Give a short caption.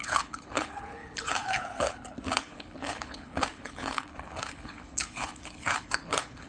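Frozen passion fruit pulp coated in buckwheat grains being bitten and chewed close to the microphone: a dense run of crisp crunches and crackles. Between bites the loose grains rattle as the frozen chunk is pressed into the dish of buckwheat.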